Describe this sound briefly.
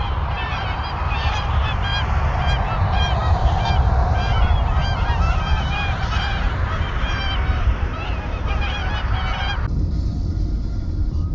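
A flock of swans calling continuously, many short honking calls overlapping, over a steady low rumble.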